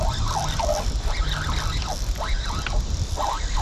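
Birds calling repeatedly, short rising and falling cries that overlap, over a steady low rumble of wind and water.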